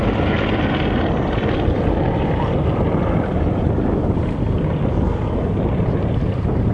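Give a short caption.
A display aircraft flying past, its engine tone faintly rising and falling, under heavy wind buffeting on the microphone.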